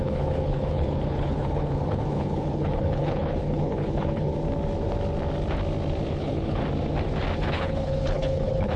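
Motorcycle running on the road, heard as a steady engine drone with a faint whine over a heavy wind rumble on the microphone. A few short sharp cracks come in the last third.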